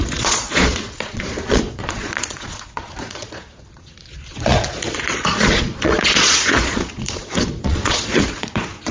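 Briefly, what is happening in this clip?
Glossy slime mixed with clay and glitter being squeezed, pressed and stretched by hand, giving wet, sticky crackles and squelches in uneven bursts.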